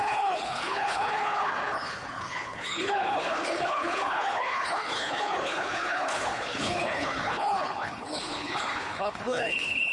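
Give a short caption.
A basketball being dribbled on a hardwood gym floor, with several voices calling out and echoing around the hall.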